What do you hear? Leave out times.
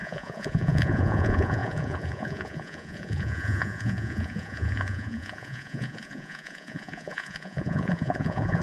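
Underwater scuba breathing through a regulator.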